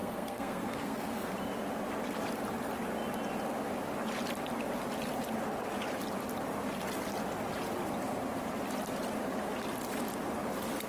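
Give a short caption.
Steady rush of pool water flowing over and across a submerged concrete ledge, with scattered short splashy clicks from flip-flop steps in the shallow water.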